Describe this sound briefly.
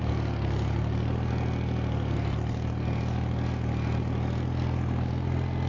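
Old Mahindra 275 DI tractor's three-cylinder diesel engine running steadily while pulling a tine cultivator through the field.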